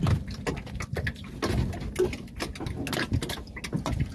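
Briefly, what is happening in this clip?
Irregular clicks, knocks and rustling as a freshly caught fish is handled and unhooked on a wooden outrigger boat, over a constant low rumble.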